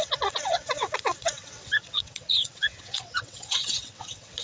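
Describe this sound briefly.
Grey francolins giving soft, scattered calls and chirps, with odd clicks.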